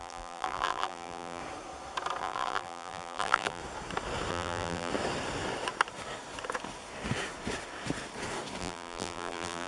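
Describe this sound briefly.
Irregular crunching and scraping in snow with scattered sharp clicks, as Jersey cows' hooves run and step through it.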